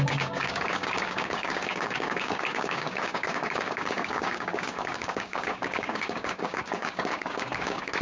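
Audience applauding: many hands clapping at an even pace.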